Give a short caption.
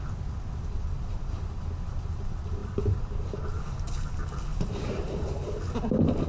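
Blue-gloved hands rubbing over the wax surface of an encaustic painting on a board: a faint scratchy rustling.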